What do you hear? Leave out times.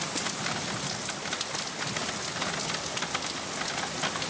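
Heavy, steady rain falling during a thunderstorm, a dense patter of drops on surfaces. The tail of a low thunder rumble fades out in the first moment.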